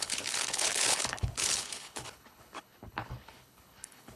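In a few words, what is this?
plastic wrap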